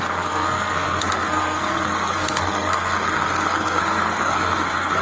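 Steady background hiss with a low hum and a thin steady whine from an open call microphone, broken by a few short sharp clicks, one at the start and two more about one and two and a half seconds in.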